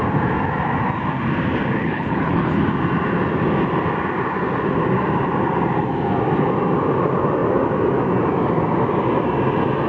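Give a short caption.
AV-8B Harrier II's Rolls-Royce Pegasus vectored-thrust turbofan holding the jet in a hover: a steady, loud jet noise with a faint high whine over it.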